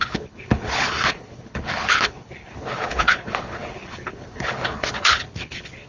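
Several short, faint scrapes of a plastic Bondo spreader dragged across painted paper, spreading acrylic paint.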